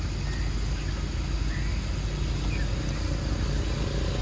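A steady low outdoor rumble, with a few faint, short bird chirps over it.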